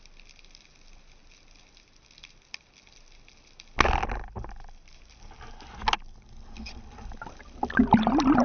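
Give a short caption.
Underwater sound picked up by a camera in its housing.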